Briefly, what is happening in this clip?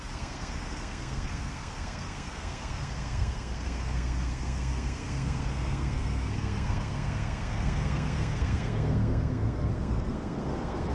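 Steady rushing background noise with a low rumble.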